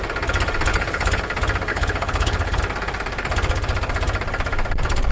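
Powertrac 439 Plus tractor's three-cylinder diesel engine running steadily under load while pulling a groundnut digger through the field, with a rapid low thudding beat. It grows louder near the end.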